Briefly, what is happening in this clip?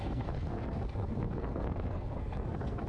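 Steady rush of wind buffeting the microphone aboard a Moth sailing dinghy going about 42 km/h, with no motor or other tone in it.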